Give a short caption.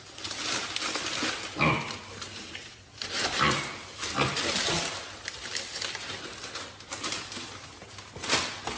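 An animal's short calls, repeated several times at irregular intervals.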